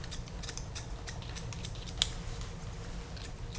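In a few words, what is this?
scissors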